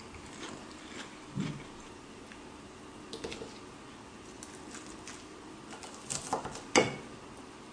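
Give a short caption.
Crisp lettuce salad being eaten.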